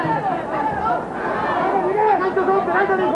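Voices talking over general crowd chatter.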